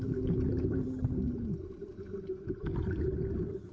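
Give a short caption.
Muffled underwater sound: a dense low water rumble.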